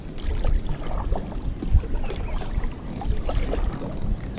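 Kayak paddle strokes in the water, with small splashes and drips. A single sharp knock comes just after five seconds.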